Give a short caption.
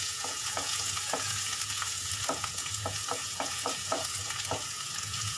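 Chopped ginger and garlic sizzling in hot oil in a metal kadai, with a wooden spatula scraping across the pan in short, irregular strokes. A low steady hum runs underneath.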